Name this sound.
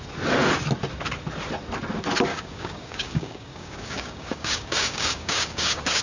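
broom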